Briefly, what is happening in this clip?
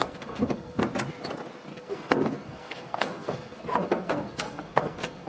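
Steel shipping container doors being shut and their locking bars and handles latched: a run of irregular metal clanks and knocks.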